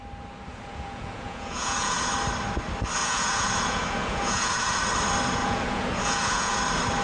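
Sounds inside the cab of a Nagoya subway 2000 series train: a steady high tone, rising in level over the first two seconds, then four surges of hissing, ringing noise about every one and a half seconds, with two sharp clicks about three seconds in.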